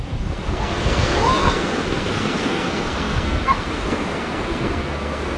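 Sea surf washing onto the shore in a steady wash of noise that swells about half a second in, with wind rumbling on the microphone. A couple of faint short high calls come through around one and a half and three and a half seconds in.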